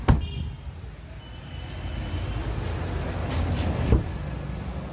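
A car door being shut with a single sharp thump about a third of a second in, then another knock about four seconds in as a hand reaches a car door's handle. A steady low rumble of traffic runs underneath.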